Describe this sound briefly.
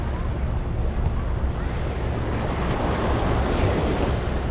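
Small surf on the Gulf of Mexico shore, waves washing up on the sand, with wind rumbling on the microphone.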